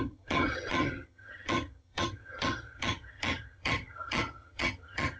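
Claw hammer tapping the head of a toilet-seat mounting bolt, driving its tight-fitting anchor down into the porcelain bowl's bolt hole. About a dozen even taps, roughly two a second with a short pause near the start, each with a brief metallic ring.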